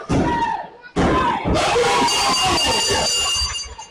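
Wrestling crowd shouting and cheering, with two sharp thuds on the ring mat less than a second apart, typical of a referee's pinfall count. The noise dies down just before the end.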